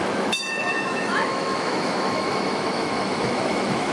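Hong Kong Light Rail Phase 5 train running past on the track with a steady rumble. About half a second in there is a sharp clank followed by a ringing tone that fades within about a second.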